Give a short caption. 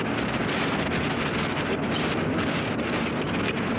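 Wind buffeting an outdoor microphone: a steady, loud rushing noise.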